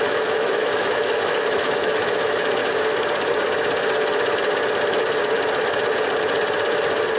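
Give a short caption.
Steady mechanical whirr of a cine film projector running, an even hum with a thin steady tone, unchanged throughout.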